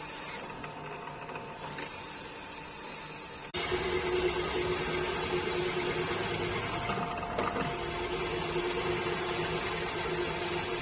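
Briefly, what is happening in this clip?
PM-200 milling machine's spindle running steadily while a twist drill bores a hole in a steel bar, a steady machine sound with a few steady tones.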